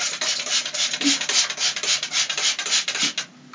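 Small plastic spray bottle pumped rapidly, giving a quick run of short hissing sprays, about five a second, that stops about three seconds in.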